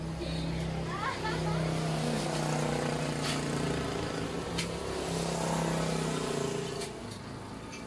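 A vehicle engine running steadily nearby, then fading away about six and a half seconds in.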